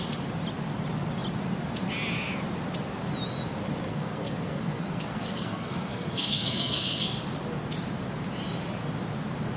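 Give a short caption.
Looping birdsong background track.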